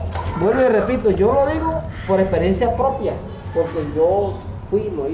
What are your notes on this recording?
El maestro artesano Eligio Rojas hace una baño en oro de unas piezas en plata